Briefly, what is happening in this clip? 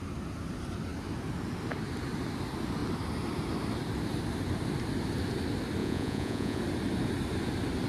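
Steady rushing of a fast glacial river, growing gradually louder.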